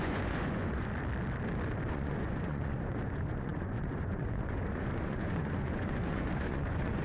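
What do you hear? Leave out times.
Rushing airflow buffeting the onboard camera's microphone of an RC glider in flight, a steady loud roar with no motor tone, swelling briefly a few times as the air gusts over it.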